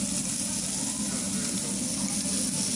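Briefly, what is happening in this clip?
Pork belly slices sizzling on a hot round grill plate, a steady hiss over a low hum.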